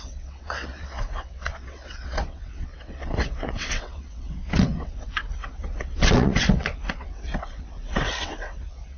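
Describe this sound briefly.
Handling noises of a foam model-aircraft wing panel being slid onto a metal tube spar: scattered scrapes and light knocks.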